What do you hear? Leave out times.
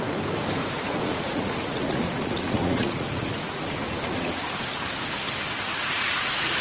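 A night thunderstorm: steady rain falling throughout.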